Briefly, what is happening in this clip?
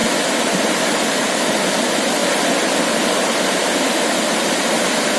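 Shallow rocky stream rushing over boulders through small cascades: a steady, even wash of water noise without let-up.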